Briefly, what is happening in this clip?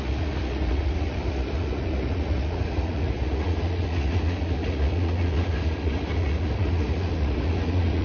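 Freight train cars rolling past.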